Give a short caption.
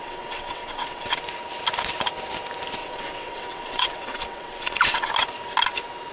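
Small tools and workpieces (knives, a steel belt clip, a metal ruler, a paper template) being handled and set down on a wooden workbench: scattered light clicks and knocks, some in quick clusters, over a faint steady high whine.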